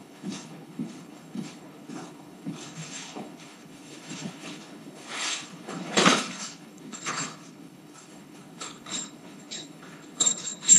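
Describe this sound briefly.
Hand tools and small metal parts being handled: scattered clicks, knocks and clatters.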